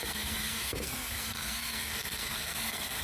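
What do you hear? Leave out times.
Cordless Makita drill spinning a quarter-inch extension against heat-softened 3M double-sided tape on a car trim piece, scrubbing the adhesive off. The drill runs steadily.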